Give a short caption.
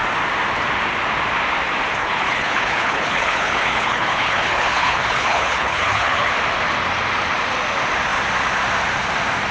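Boeing 767-300F freighter's turbofan engines running at low power as the aircraft rolls out and taxis after landing: a steady jet rush.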